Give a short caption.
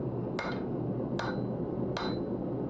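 Hand hammer striking a hot meteorite Damascus bar on the anvil.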